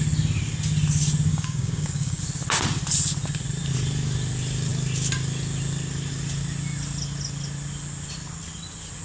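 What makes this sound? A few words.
badminton racket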